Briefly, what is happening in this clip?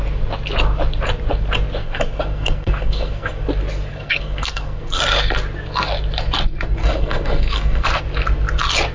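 Close-miked chewing of breaded, deep-fried food, with many sharp, irregular crunches as the crisp coating breaks between the teeth.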